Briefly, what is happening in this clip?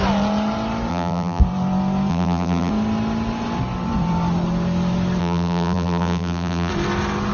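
Car engine at full throttle, heard from inside the cabin, pulling hard through the gears.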